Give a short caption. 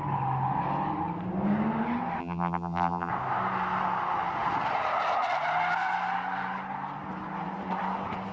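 Drift cars practicing on a track: engines revving up and down while tyres squeal through long slides.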